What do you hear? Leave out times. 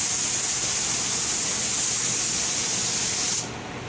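Compressed-air spray gun with a siphon-feed cup, spraying finish: a loud, steady hiss of atomising air.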